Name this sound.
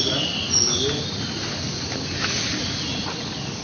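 animal calls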